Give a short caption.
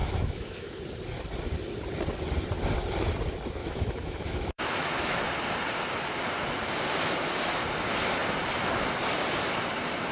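Hurricane eyewall winds with driving rain: a continuous rushing noise.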